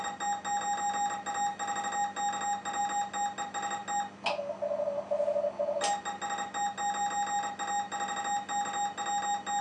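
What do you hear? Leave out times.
Morse code (CW) contest exchanges on a ham radio station: runs of keyed tone at one fixed pitch, the station's own sending, alternate with replies keyed at other pitches, a lower and a higher one. At times several stations answer at once and overlap.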